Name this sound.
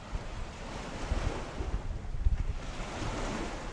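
wind and waves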